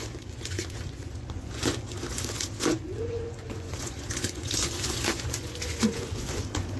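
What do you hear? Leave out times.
Plastic film and plastic bags crinkling and tearing as they are cut open with scissors, with several sharp clicks scattered through.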